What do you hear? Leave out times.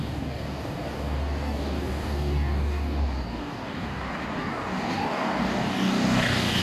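Road traffic passing on a busy street: cars, motorbikes and three-wheelers going by steadily.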